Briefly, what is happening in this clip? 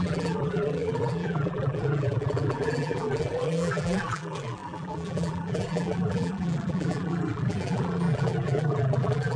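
Classic trial motorcycle engine running at low revs while the bike is ridden slowly over rocks.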